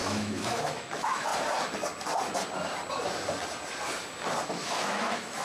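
Irregular soft rustling and shuffling of clothing and bodies moving on a floor mat during hands-on work on a person lying face down.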